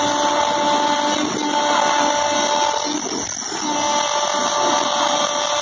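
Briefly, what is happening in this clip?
Electric locomotive's air horn sounded in three long blasts.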